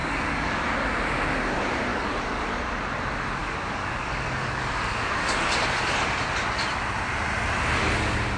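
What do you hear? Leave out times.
Outdoor road traffic noise: a steady low rumble.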